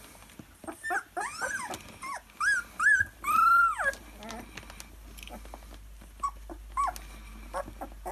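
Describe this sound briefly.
Siberian husky puppies whimpering and crying in short, high squeaks throughout.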